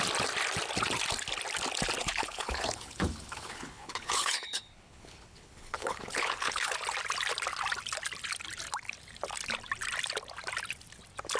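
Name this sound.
water splashing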